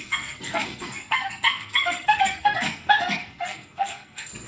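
Boston terrier giving a rapid string of short, high-pitched yips and whines, about three a second, loudest in the middle: excited whining to get out.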